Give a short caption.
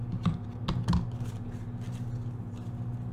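Tarot cards being handled as a clarifier card is drawn: scattered light taps and scrapes.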